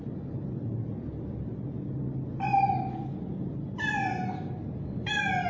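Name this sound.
cat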